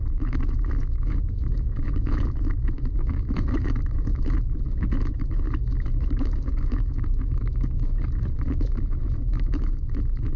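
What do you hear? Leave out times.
In-cab road noise of a Chevrolet Colorado ZR2 pickup driving a gravel dirt road: a steady low rumble from the tyres and running gear, with a constant patter of small clicks and rattles.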